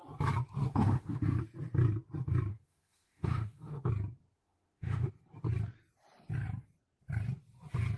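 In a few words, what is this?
lion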